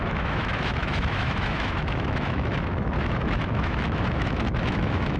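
Steady, loud roar inside the cabin of a Boeing 737-800, from its CFM56-7B engines and the air rushing past the fuselage.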